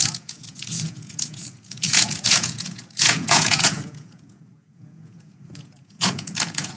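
A Donruss baseball card pack wrapper being torn open and crinkled, in several short rustling bursts, with a pause of about two seconds before the last one.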